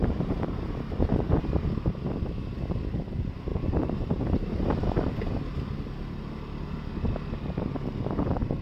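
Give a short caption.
SYM ADX 125 scooter's single-cylinder engine running at low speed on a dirt track, with wind buffeting the microphone.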